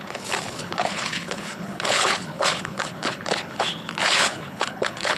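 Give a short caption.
Dry, powdery sandy clumps crumbled between the fingers and falling into a basin of damp soil: irregular crunching and crackling, with short gritty hissing pours.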